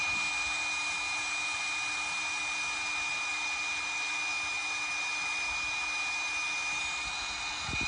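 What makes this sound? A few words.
drill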